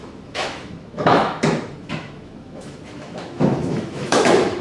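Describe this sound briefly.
Irregular knocks, thuds and scrapes of workshop handling, about a dozen separate bumps, including a metal-legged folding table being pulled out and set down.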